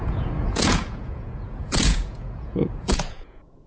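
Elite Force Beretta M9A3 CO2 gas blowback airsoft pistol firing three single sharp shots about a second apart, with a fainter click just before the third.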